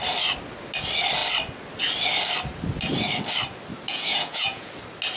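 Coarse side of a Nicholson axe file rasping across the steel cheek of a Council Tool boys axe. It works in single-direction push strokes, about one a second, each lasting around half a second. The filing is thinning the cheek behind the bit.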